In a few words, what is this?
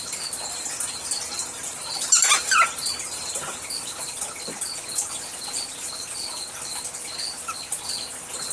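cockatiel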